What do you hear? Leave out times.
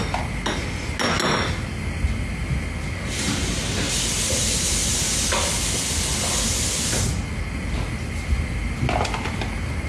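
Kitchen clatter.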